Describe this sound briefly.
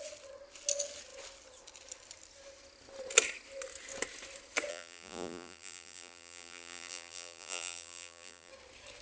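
Leaves and stems of boldo plants rustling and tearing as they are gripped and pulled up by hand while weeding, in scattered short bursts.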